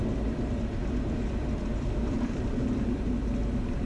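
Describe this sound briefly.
Cessna 172's engine and propeller idling during the landing rollout, heard from inside the cabin as a steady low rumble.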